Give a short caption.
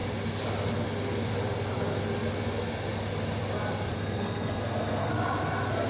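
Steady low room hum.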